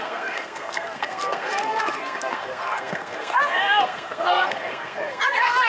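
Shouting voices across an outdoor soccer field, several short overlapping calls from players and onlookers, with a louder, high-pitched burst of shouting near the end.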